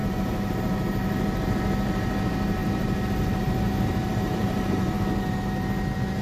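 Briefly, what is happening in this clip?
Light aircraft's engine and rotor or propeller droning steadily, heard inside the cabin: a loud, unchanging low hum with a few steady higher tones over it.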